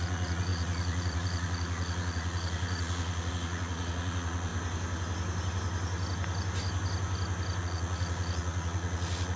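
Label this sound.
diesel locomotive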